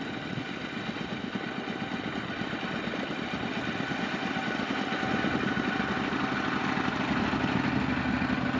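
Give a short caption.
Diesel engines of two-wheel tractors (power tillers) hauling trailers of rice sacks, running with a fast steady chugging beat and some clatter as they pass close one after another.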